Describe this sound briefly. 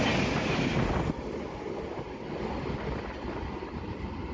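Electric locomotive's horn sounding as an express train runs through at speed, its pitch dropping briefly as the engine passes.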